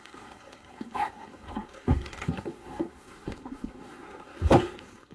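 Bubble wrap crinkling and rustling as hands rummage in a cardboard box, with several knocks of the plastic model-coach cases being handled; the loudest knock comes about four and a half seconds in.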